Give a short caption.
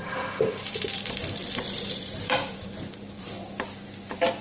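A layered methi paratha frying on a hot tawa.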